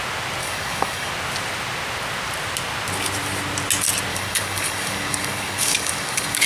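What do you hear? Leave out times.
A small hand tool scraping and clicking against grit and stones while digging in loose soil, in short irregular strokes.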